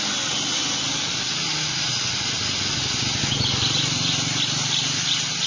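Corded electric mini chainsaw of the angle-grinder type running steadily as it cuts into a wooden tree stump, its low hum growing stronger about halfway through as the chain bites in.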